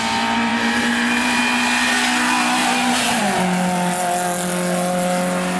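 Peugeot 205 hill-climb car's engine running hard at high revs as it drives by. Its pitch drops smoothly as it passes, about three seconds in, then holds steady as the car pulls away up the hill.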